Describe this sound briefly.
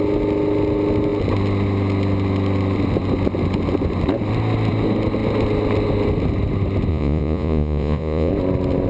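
Motorcycle engine running under way on the road.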